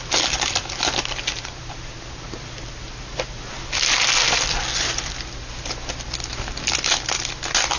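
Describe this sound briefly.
Foil trading-card pack wrappers crinkling and tearing as packs of Panini Select basketball cards are opened by hand, in irregular bursts with short pauses between, over a steady low hum.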